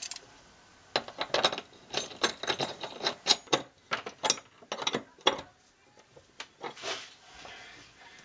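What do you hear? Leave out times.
A wrench turning the nut on a heavy battery-cable lug at a Victron battery monitor shunt: irregular runs of sharp metal clicks and clinks, with the wrench and cable lugs knocking against the brass terminal.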